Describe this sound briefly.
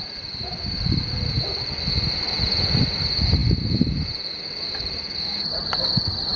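Crickets trilling steadily in a high, unbroken band. Low rumbles swell and fade several times beneath them.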